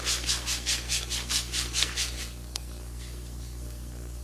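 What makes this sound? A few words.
spray bottle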